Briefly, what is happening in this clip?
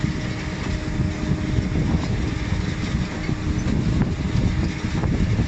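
Grimme Varitron 220 self-propelled potato harvester running as it crawls on its rubber tracks through wet, muddy soil: a steady engine and machinery hum.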